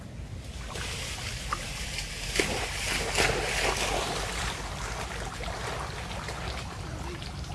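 Water splashing as a macaque swims and scrambles out of shallow flood water onto a sapling, with a burst of splashes in the middle, over a steady low rumble of wind on the microphone.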